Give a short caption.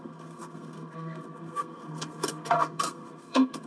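Household items being picked up, moved and set down on a wooden shelf unit: scattered knocks, taps and clatters, a few of them louder thumps, over a faint steady hum.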